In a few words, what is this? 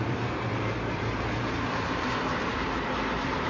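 race car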